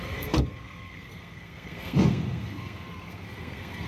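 A Tata Tiago's car door being shut, heard as two thumps: a sharp knock about half a second in and a heavier, deeper thud about a second and a half later.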